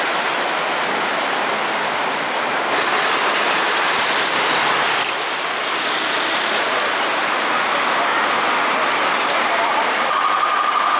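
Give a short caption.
Busy city-avenue traffic: a steady wash of car and truck noise.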